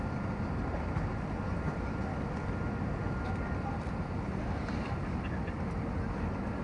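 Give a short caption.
Steady cabin noise of an Airbus A320 airliner on final approach: engine and airflow noise heard from inside the cabin, with a faint steady high whine.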